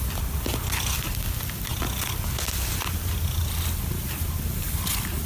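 Domestic cat purring steadily, a low continuous rumble, with a few brief clicks and rustles, the loudest about two and a half seconds in.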